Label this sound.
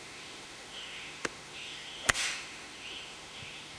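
golf club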